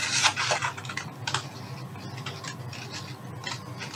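Stylus tapping and scratching on a tablet screen while handwriting a short subscript. It makes a cluster of light clicks in the first second and a half, then a few sparse, faint ticks.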